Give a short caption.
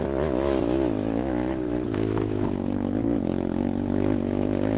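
Off-road vehicle engine heard from the rider's seat while riding a rough dirt trail. The revs swell up and down quickly and continually, with knocks and rattles over bumps.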